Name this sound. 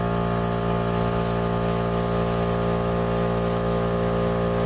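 air compressor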